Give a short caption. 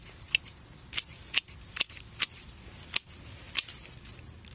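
Hand pruning shears snipping twigs and small branches, about fifteen sharp clicks at irregular intervals.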